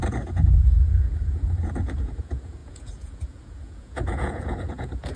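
Metal pen nib scratching faintly across paper as short lines are drawn, with a soft low thud about half a second in.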